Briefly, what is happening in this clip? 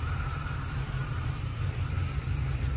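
Carbureted GM Performance crate 350 small-block Chevy V8 idling steadily while it warms up after a cold start.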